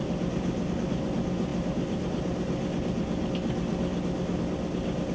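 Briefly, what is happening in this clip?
Whirlpool WTW7300DW top-load washer spinning its basket in the spin cycle: a steady drive hum with a low tone.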